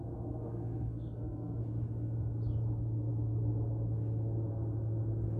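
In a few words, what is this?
hum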